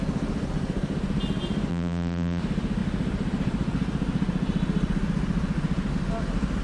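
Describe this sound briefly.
Road traffic.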